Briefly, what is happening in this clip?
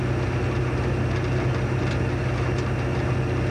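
Diesel locomotive engine running steadily, heard from inside the cab, with a constant drone and the noise of the train on the rails.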